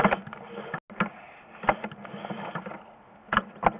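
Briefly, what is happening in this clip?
Sewer inspection camera's push cable being pulled back and wound onto its reel: a steady mechanical rattle with irregular sharp clicks and knocks throughout.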